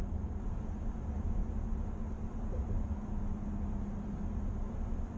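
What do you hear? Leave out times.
Steady low road and tyre rumble inside the cab of a 2020 GMC Sierra 1500 AT4 pickup cruising at highway speed.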